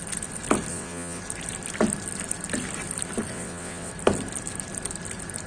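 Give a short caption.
Thick tomato-based bean curry gravy being stirred with a wooden spatula in a frying pan.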